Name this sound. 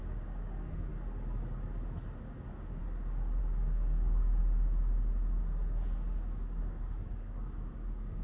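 diesel train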